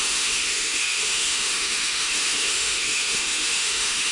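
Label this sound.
toy drone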